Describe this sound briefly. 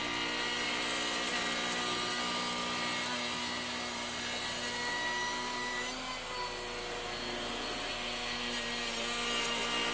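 Skil 14-amp router spinning a 2-inch flattening bit, running steadily as it is passed back and forth across a board on a router sled, surfacing it flat.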